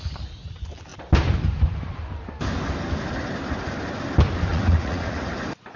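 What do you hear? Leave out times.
RPG-7 40 mm rocket-propelled grenade launchers firing: about five sharp blasts at uneven intervals, each trailing off briefly.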